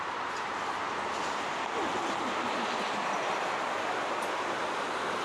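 Articulated city bus driving past close by: a steady, even rush of vehicle noise.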